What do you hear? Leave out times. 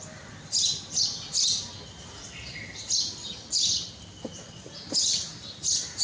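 A flock of feral pigeons feeding on the ground, with wings fluttering and birds chirping in quick, irregular bursts.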